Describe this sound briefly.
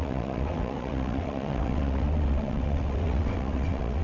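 Interior sound of a SOR NB12 city bus with an Iveco Tector six-cylinder diesel and ZF automatic gearbox, heard from the passenger cabin.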